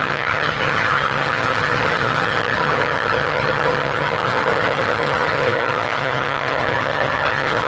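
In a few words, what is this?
motorcycle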